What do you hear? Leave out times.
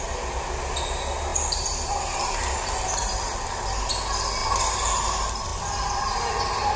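Live basketball game sound in an arena: a sparse crowd murmuring, with the ball bouncing on the hardwood court.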